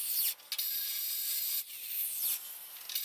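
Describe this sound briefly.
Angle grinder cutting the steel at the joint between a Dana 44 axle tube and its inner C knuckle, to free the knuckle for rotating and correcting caster. The grinding stops and starts in many short passes.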